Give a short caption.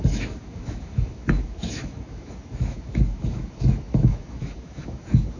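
Silicone spatula cutting and pressing crumbly cookie dough in a glass bowl.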